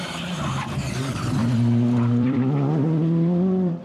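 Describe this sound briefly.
Škoda Fabia R5 rally car's turbocharged four-cylinder engine revving hard through the gears, its pitch climbing and falling again and again with each shift. Loud bursts of tyre and loose-surface noise come several times as the car is driven hard, over several passes cut together.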